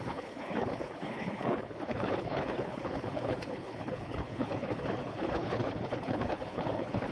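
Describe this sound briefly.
Wind buffeting the microphone of a handlebar-mounted camera on a road bike ridden at about 21–22 mph in strong wind: a steady rough noise that rises and falls without a break.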